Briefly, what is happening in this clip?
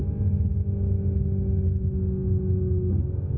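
Ferrari 458 Italia's naturally aspirated V8, heard from inside the cabin while driving on the highway: a steady engine note over road noise.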